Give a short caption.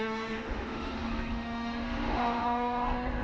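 Race car engines running at high revs around a circuit. The note holds steady between several sudden drops and downward bends in pitch.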